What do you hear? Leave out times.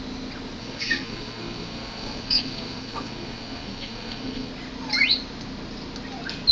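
African grey parrots giving scattered short whistles, chirps and squawks over the steady hiss of rain falling on the aviary.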